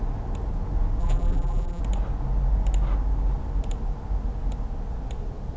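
Sparse, sharp clicks of a computer keyboard and mouse, roughly one or two a second and some in quick pairs, over a steady low hum.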